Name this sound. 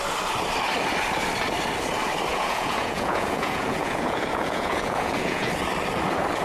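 train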